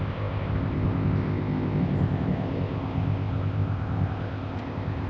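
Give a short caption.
A 2013 Dodge Journey's 2.4-litre four-cylinder engine idling steadily.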